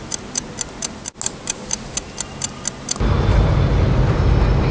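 A watch ticking quickly and evenly, about five ticks a second. A bit after three seconds in the ticking stops and a steady low rumble takes over.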